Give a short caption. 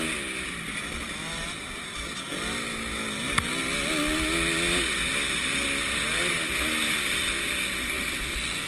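Motocross bike engine racing, its revs rising and dropping again and again as the rider works the throttle. Wind noise and scattered knocks come through the helmet-mounted camera.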